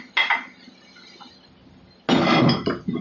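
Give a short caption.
Five quick metallic clinks from a metal plate as chopped onions are knocked off it into a pot of boiling soup.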